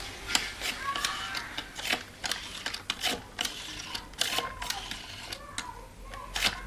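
Rotary telephone being dialled: faint, irregular clicking of the dial being turned and running back, again and again.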